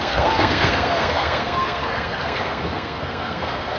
sainte croix, cavern, sea waves, beach
Close to the sea at a small avern on a hot and mellow windy summer day. The sounds of the waves and the visitors of the nearby beach.
international sound ambiences and topographic field recordings